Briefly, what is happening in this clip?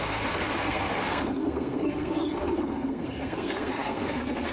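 Steady hiss of rain and tyres on a wet road, heard from inside a moving vehicle.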